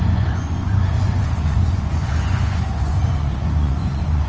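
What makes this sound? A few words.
engine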